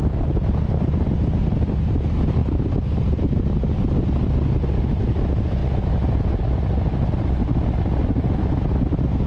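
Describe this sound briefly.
Harley-Davidson V-twin motorcycle engine running steadily at riding speed, with wind rushing over the microphone.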